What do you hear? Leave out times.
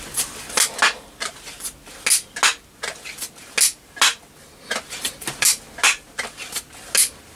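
Setra pump-up air rifle being pumped up.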